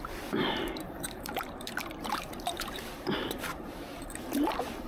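A small trout flopping in shallow water at the bank: a string of small splashes and drips, with three bigger splashes spread through, the first about half a second in.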